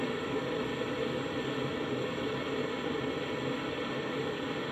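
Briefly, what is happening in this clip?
Handheld butane canister torch burning with a steady rushing hiss as its flame heats the copper high-side pipe joint on a freezer compressor to unsolder it.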